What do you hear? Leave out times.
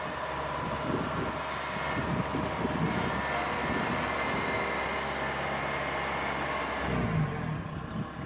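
Kubota DC70 rice combine harvester's diesel engine and machinery running steadily as it travels on its tracks over rice stubble.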